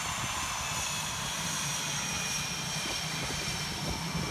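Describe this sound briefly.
Swiss Air Force F/A-18 Hornet's twin General Electric F404 turbofans running at taxi power, a loud, steady jet whine over a rushing roar.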